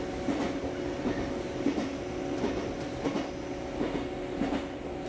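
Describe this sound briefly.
Running noise heard inside a JNR 123 series electric train car at a steady speed: a steady hum from the running gear, with the wheels clicking over rail joints.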